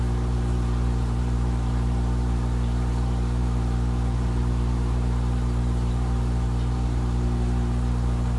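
Aquarium air pump humming steadily, a low hum made of several steady tones, with a faint even hiss from the air stones bubbling.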